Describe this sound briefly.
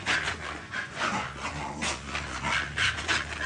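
Shetland sheepdog panting hard while charging about, with short barks and frequent sharp knocks from its scrambling.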